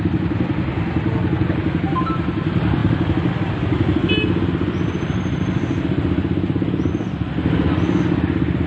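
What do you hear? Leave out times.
Small motorcycle engines running in slow, crowded traffic. The nearest bike sits right by the microphone and gives a loud, steady rumble.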